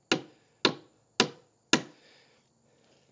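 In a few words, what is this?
hammer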